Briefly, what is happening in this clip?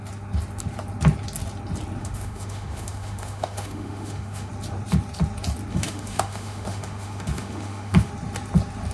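A fork stirring tempura batter in a bowl: irregular light clicks and taps of the fork against the bowl with wet squishing, over a steady low hum.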